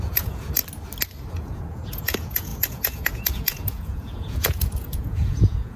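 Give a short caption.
Copper-tipped billet tapping and striking the edge of a flint biface blade, knocking off small flakes: sharp clicks, some single and some in quick runs.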